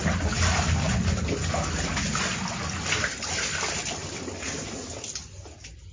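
Laundry being washed by hand in a basin of water: splashing, then water streaming back into the basin as a garment is wrung out, dying away near the end.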